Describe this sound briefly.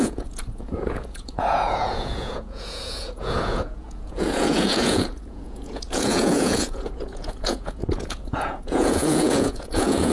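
Close-miked eating of wide noodles in spicy broth: repeated wet slurps as the noodles are sucked into the mouth, with chewing between them.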